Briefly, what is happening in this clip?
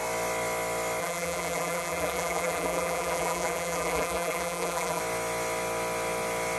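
Metal lathe running at steady speed with its chuck spinning: a constant hum of many steady tones from the motor and gearing.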